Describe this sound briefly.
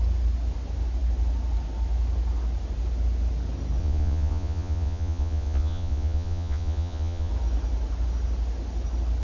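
A steady low background rumble that never changes, with no other sound standing out.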